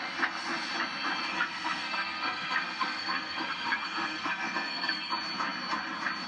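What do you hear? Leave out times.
Denver & Rio Grande Western K-27 Mikado steam locomotive No. 463 running, with a quick rhythmic chuff and clank over a steady steam hiss, heard through a television's speaker.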